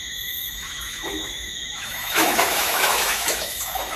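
Water splashing and rushing, loudest for about a second starting about two seconds in, over a steady high-pitched ringing.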